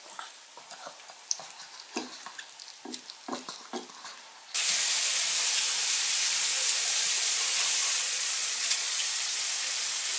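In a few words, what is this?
frying food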